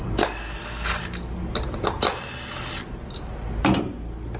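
Scattered sharp metallic clicks and clinks of a hand tool and small screws as the ignition-coil hold-down screws are loosened and taken out, about six in all with uneven gaps.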